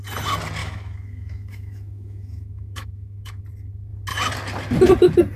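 Traxxas E-Revo RC monster truck driving in short bursts across wooden decking, its electric drive whirring and its tyres rattling over the boards. A brief burst comes about half a second in, and a louder one near the end with rapid pulsing, about seven a second.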